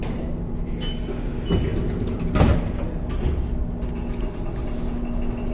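Steady low hum of an underground subway station concourse, with scattered clicks and two short high beeps about a half and one and a half seconds in, as the swing-paddle fare gates are passed. A loud sharp thump comes a little before midway.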